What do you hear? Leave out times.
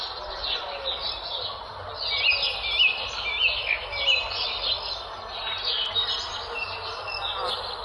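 Many songbirds chirping over each other in a dense chorus. Short, sharp, high chirps repeat again and again over a continuous wash of softer calls, with some louder chirps standing out.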